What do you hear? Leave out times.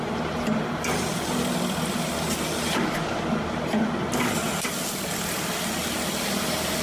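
Projectile tube-cleaning gun firing cleaning projectiles through condenser tubes.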